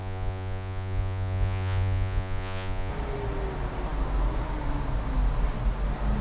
enscherange, bus line 655
A bus from the line 655 driving to Hosingen passing by on the road to Enscherange.
Enscherange, Buslinie 655
Ein Bus der Linie 655 nach Hosingen fährt auf der Straße nach Enscherange vorbei.
Enscherange, ligne de bus no 655
Un bus de la ligne 655 roulant sur la route d’Enscherange en direction de Hosingen.